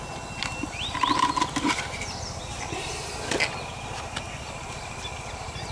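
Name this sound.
water splashing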